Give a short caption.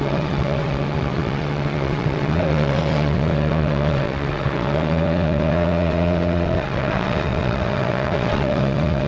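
Honda Gold Wing's flat-six engine running under way, heard from the rider's seat over steady wind noise. A whine rises slowly and drops back several times.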